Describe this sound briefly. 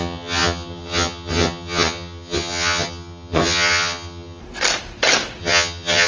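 Coarse bath salts being mashed and stirred in a plastic cement-mixing pan, pressed and scraped against the bottom to break up essential-oil clumps.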